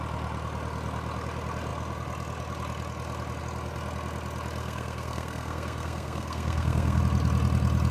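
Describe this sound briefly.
International Harvester TD-9 crawler dozer's diesel engine running steadily as the machine travels.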